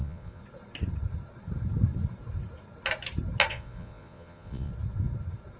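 Close-up eating sounds: a person chewing, with low, muffled pulses about once a second and two sharp clicks a little past halfway.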